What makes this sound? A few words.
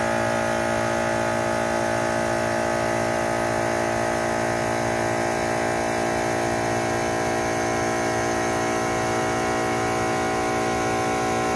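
air compressor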